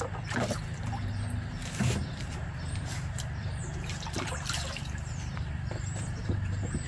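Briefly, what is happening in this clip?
Hand moving and splashing icy water in a galvanized stock-tank cold plunge, with scattered knocks and sloshes, over a steady low rumble.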